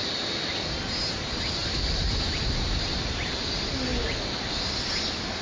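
Outdoor ambience with a steady high-pitched insect drone, joined by a low rumble near the middle.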